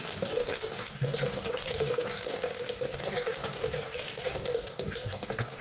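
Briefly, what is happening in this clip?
Water poured from a plastic jug into a paint bucket already part-filled with rice-wash water, with steady splashing into the liquid.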